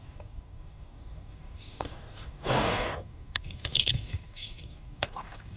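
A single short breathy exhale close to the microphone about two and a half seconds in, with faint clicks and rustles around it.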